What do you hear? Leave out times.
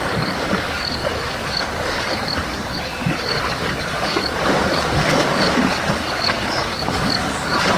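Water sloshing and splashing as African elephant bulls swim and wrestle in a waterhole.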